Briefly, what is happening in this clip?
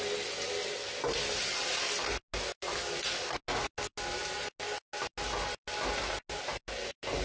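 Octopus and artichokes sizzling in a hot wok while a wooden spoon stirs and scrapes them, with a few sharp knocks of the spoon against the pan.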